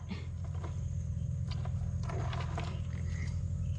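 A steady low hum, with faint splashes of water as crayfish are handled in a shallow, water-filled plastic tub.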